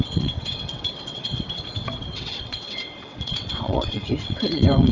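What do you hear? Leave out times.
Wind chimes tinkling in a breeze, with irregular low gusts of wind buffeting the microphone.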